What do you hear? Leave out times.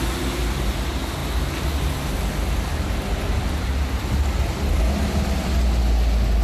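Cars passing slowly on a rain-soaked road, their tyres hissing on the wet tarmac over a low engine rumble.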